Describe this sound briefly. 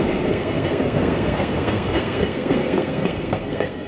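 Container freight train running past close by: the steady rumble of its loaded container flatcars' steel wheels on the rails, with repeated clicking over rail joints.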